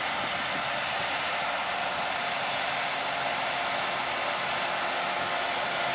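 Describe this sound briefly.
Claas Lexion 7500 combine harvester running at work in barley, unloading grain into a trailer drawn alongside by a John Deere tractor, engines and threshing machinery going steadily.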